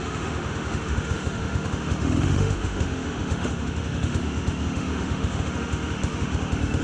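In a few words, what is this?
dirt bike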